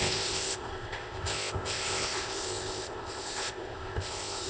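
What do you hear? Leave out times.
Paint spray gun hissing steadily as it lays purple paint along a masked edge, with a few brief breaks in the spray.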